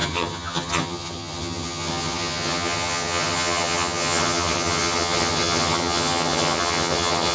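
A metal door latch clicks and clanks open, then the steady rush of the protein skimmer's water pump and flowing water swells and keeps running, with a couple of knocks near the end.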